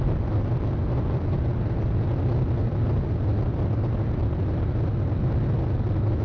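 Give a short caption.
Wind buffeting the outdoor camera microphone: a loud, steady low rumble with no let-up.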